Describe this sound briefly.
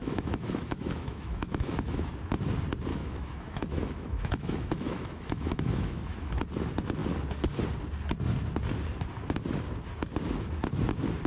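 Aerial fireworks display.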